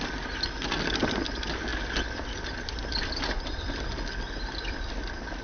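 Bicycle rolling along a path, its tyres rumbling and its frame rattling with many irregular clicks, over a steady high tone.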